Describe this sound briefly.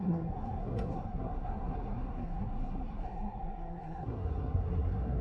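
Ride inside an electric city tram.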